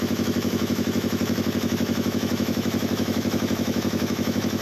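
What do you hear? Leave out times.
Concrete mixer's engine running steadily at a constant speed, with a fast, even pulse and a little clatter.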